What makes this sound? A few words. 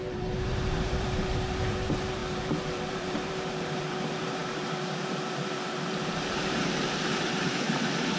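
river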